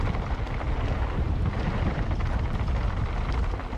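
Wind buffeting an action camera's microphone over the roar of mountain bike tyres rolling fast on loose gravel, with a steady heavy rumble and many small clicks and rattles from stones and the bike.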